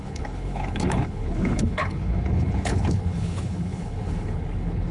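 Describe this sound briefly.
Peugeot 206 1.4 HDi's 8-valve common-rail turbo diesel engine running, heard from inside the cabin while driving. A steady low drone is broken by frequent sharp clicks and knocks from the car's interior.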